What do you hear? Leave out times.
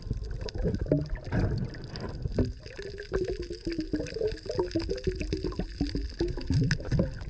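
Underwater camera sound: water gurgling and sloshing around the camera, with scattered clicks and knocks and a couple of louder surges of water noise.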